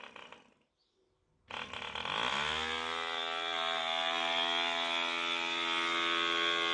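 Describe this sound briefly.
Mills 1.3 cc model-aircraft diesel engine turning a wooden propeller.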